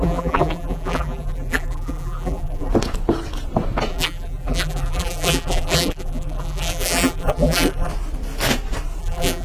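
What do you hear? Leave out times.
Close-miked biting and chewing of crunchy, dry stick-shaped food.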